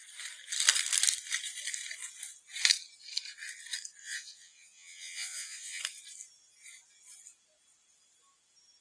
Foley Leaves dry crackle A-001
Dry leaves being crumbled up.
Leaves, Crackle, Break, Foley, Crumble